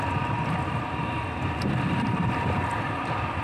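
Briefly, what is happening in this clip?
Wind buffeting the microphone in uneven gusts.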